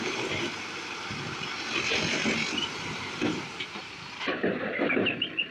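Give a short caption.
An RJMT S 3216 backhoe loader's engine runs under load as its front bucket works a pile of broken rock, with scattered knocks.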